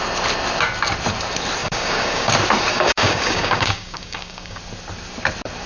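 Scattered sharp clicks and knocks of a T27 Torx screwdriver and gloved hands working the bottom screws on the metal crankcase of a Stihl TS 420 cut-off saw, loosening the screws that hold the cylinder on.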